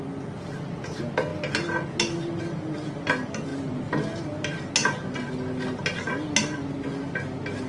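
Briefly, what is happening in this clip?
Wooden spatula stirring in a shallow pan, scraping and tapping against the pan in irregular clicks.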